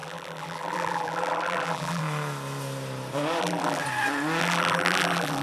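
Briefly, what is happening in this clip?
A small hatchback rally car's engine revving hard through a hairpin, its pitch dipping as it lifts and changes gear.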